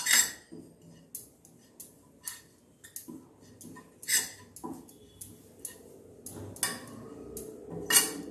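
A spoon scraping and clinking irregularly against a stainless-steel frying pan as ground spice powders are stirred and dry-roasted in it.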